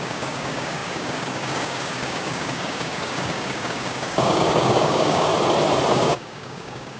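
Steady rushing of a waterfall and river. About halfway through it turns louder and fuller for two seconds, then drops to a softer, duller rush.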